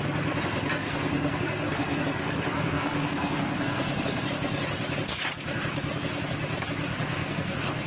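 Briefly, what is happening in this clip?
Concrete mixer machine running steadily at work, its engine and turning drum making a continuous loud mechanical noise. One sharp knock stands out late on.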